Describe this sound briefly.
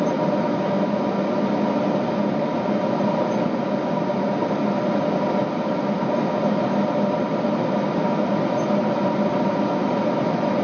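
Steady cabin noise of a Boeing 777-200 in cruise, heard inside the cabin by a window over the wing: the jet engines and rushing airflow blend into an even hum holding a few constant tones.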